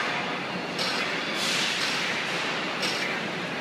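Automatic friction saw blade regrinding machine's abrasive wheel grinding a large circular friction saw blade: a loud, steady grinding hiss of metal that swells in a regular rhythm about every one and a half seconds.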